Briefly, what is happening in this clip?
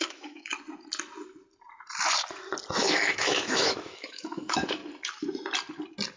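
Close, wet mukbang eating sounds of people eating roast pork with their fingers: chewing, lip-smacking and sucking at meat and bone, with many irregular small clicks.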